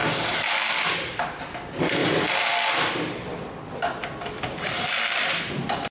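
Cordless drill running in three bursts of about a second and a half each, with short pauses between, then stopping.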